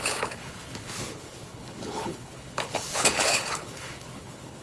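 Fabric and sewing notions handled by hand: faint rustling and light clicks in several short bursts, the loudest near the start and again about two and a half seconds in.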